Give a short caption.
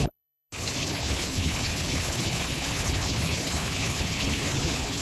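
Heavy rain pouring down on a concrete yard and roofs.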